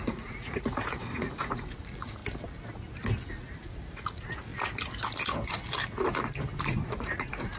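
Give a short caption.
Close-up chewing and wet mouth sounds of a man eating ground turkey with potatoes, chicken with squash and Mexican rice, with occasional sharp clicks of a metal fork against the plate.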